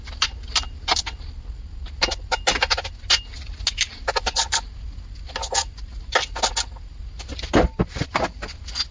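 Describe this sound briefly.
Scattered light clicks and clinks of small metal parts being handled.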